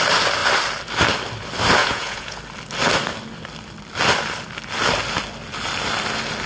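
A clear plastic bag crinkling as hands squeeze a foam squishy toy through it, in short rustling bursts about once a second.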